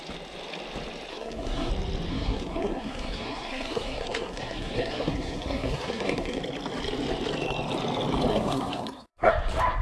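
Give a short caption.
Water trickling and splashing into a stone trough as a steady wash of sound.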